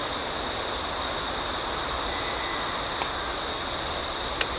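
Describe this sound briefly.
Insects chirping in a steady high trill. Through a quieter middle stretch, oil bubbles and sizzles as food deep-fries in an empty steel food can over charcoal.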